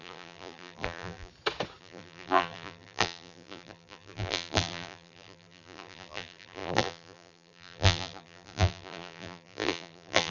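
About a dozen sharp knocks and thuds at irregular intervals, roughly one a second, with a quiet gap of about two seconds in the middle. One short pitched sound comes about two and a half seconds in.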